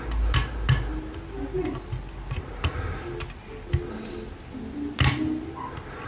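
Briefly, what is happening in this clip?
Lock picking a brass mortise cylinder: a metal pick ticking and scraping against the pins under tension from a pry bar, giving scattered small metallic clicks, with a few louder clicks now and then.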